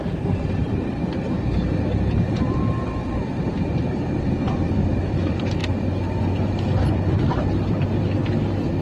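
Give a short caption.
Engine and road noise inside a moving vehicle's cabin, a steady low drone with a few knocks and rattles from the body.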